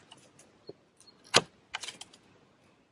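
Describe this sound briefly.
Hand secateurs snipping and clicking as they cut back grapevine canes: a series of sharp separate snips.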